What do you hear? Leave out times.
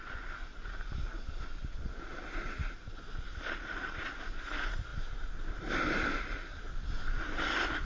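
Wind rushing over an action camera's microphone while snowboarding down a groomed piste, over the steady hiss and scrape of a snowboard carving packed snow.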